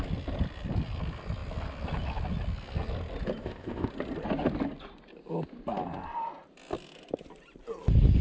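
Mountain bike running fast down a rough dirt singletrack: tyre noise on the dirt with the bike rattling and clattering over bumps. Wind buffeting the handlebar-mounted camera's microphone turns loud about seven and a half seconds in.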